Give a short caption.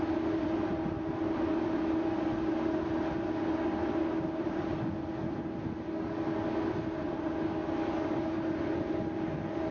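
Ferry MV Salish Eagle's onboard machinery running in a loud, steady drone with a constant hum of several steady tones, heard from the deck as the vessel moves.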